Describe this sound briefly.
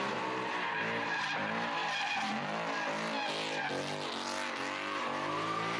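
A Ford Mustang doing donuts: the engine is held high in the revs, its note rising and falling over and over as the car circles, while the rear tyres squeal and skid on the asphalt.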